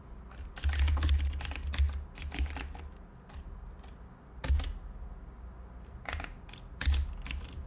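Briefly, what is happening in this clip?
Typing on a computer keyboard: quick runs of key clicks broken by short pauses, with a few harder single keystrokes, as terminal commands are entered.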